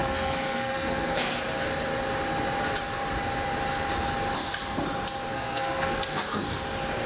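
Haas CNC lathe sending all axes to their home position: a steady servo whine of two tones over an even mechanical running noise, with a few light clicks. The whine stops at the very end as the axes reach home.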